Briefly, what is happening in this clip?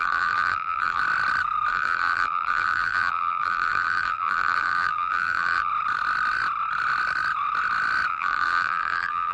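Chorus of natterjack toads calling in steady, high-pitched trills.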